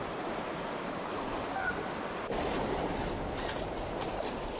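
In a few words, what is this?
creek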